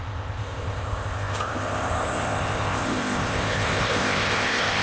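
Renault Kerax 370 dCi 8x4 concrete mixer truck driving up, its diesel engine running with a low steady hum that grows louder as the truck approaches.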